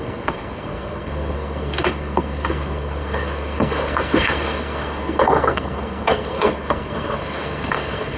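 A scattered series of light clicks and knocks as a homemade wooden table top is swung up on metal flag hinges and fastened in its flipped-up position; the sharpest knock comes about one and a half seconds in.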